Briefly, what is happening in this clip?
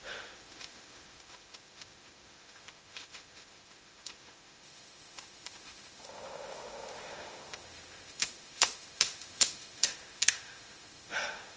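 Metal climbing gear on a trad climber's harness rack clinking.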